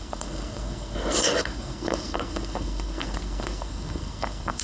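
Close-up mouth sounds of biting and chewing a chocolate-coated Magnum ice cream bar: the thin chocolate shell cracks in small crunches, with one fuller crunch about one and a half seconds in and a few light clicks after it.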